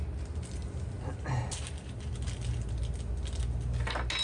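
Small metal hardware clinking and rattling as bolts, washers and Z brackets are handled and fitted to a solar panel's metal frame, with louder clatters about one and a half seconds in and again near the end, over a steady low hum.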